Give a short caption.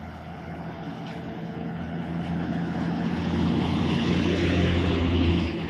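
Heavy truck engine and tyres passing on a highway.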